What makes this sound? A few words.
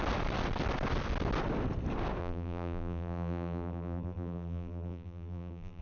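wind noise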